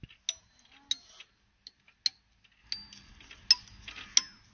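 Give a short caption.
Small sharp clicks and clinks of hard plastic as a little toy and its packaging are handled, scattered irregularly.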